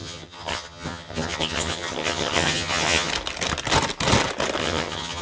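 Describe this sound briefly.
Plastic bag of pecans crinkling continuously as it is handled, with a faint electrical hum underneath.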